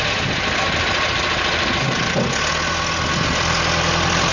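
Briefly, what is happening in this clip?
1989 John Deere 410C backhoe loader's diesel engine running steadily as the backhoe arm and loader are worked hydraulically, its note changing a few times as the load shifts.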